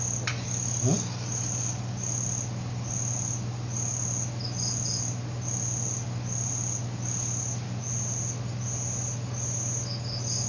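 Night insects calling: a high-pitched chirp that repeats evenly, a little more than once a second, over a steady low hum. There are a few sharp clicks right at the start.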